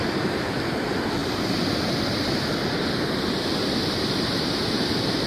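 Steady rushing of a small river cascade pouring over a rock ledge.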